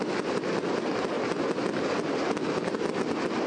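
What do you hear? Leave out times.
Aerial fireworks display: a dense, unbroken barrage of bangs and crackling bursts.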